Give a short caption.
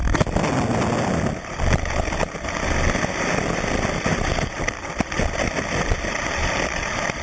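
Skis running fast over packed snow, heard from right on the ski: a steady, loud scraping hiss and rumble with constant chatter, and a couple of brief dips where the noise drops away.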